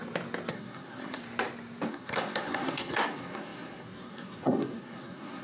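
Scattered light clicks and knocks, about half a dozen, from hands handling the fittings and container of a vacuum coolant refill kit, over a faint steady hum.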